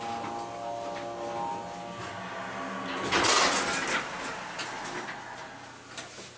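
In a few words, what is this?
elevator door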